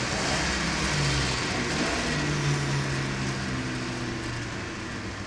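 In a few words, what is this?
race car engine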